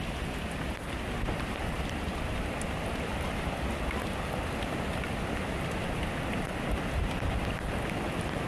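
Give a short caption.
Steady rain falling, an even hiss sprinkled with sharp individual drop hits.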